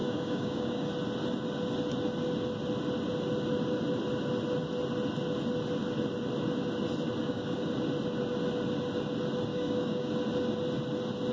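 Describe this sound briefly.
Cabin noise inside a Boeing 737-700 airliner in flight on approach: the steady rush of its jet engines and airflow, with a constant hum running through it.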